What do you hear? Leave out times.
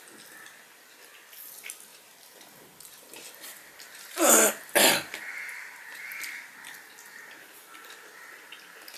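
Fingers mixing and squishing rice with vegetable curry on a steel plate, and eating, with small scattered wet clicks.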